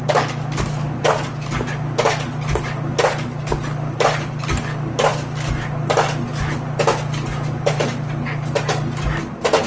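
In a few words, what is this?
dog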